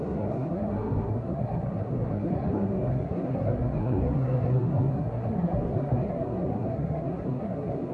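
Steady ride noise from a moving motorcycle: wind rushing over the microphone mixed with engine and road noise, even throughout.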